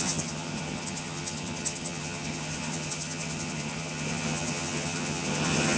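Tattoo-removal laser handpiece firing pulse after pulse onto the skin: a rapid, even train of sharp snapping clicks, one per pulse, over a low steady hum. A rushing noise grows louder near the end.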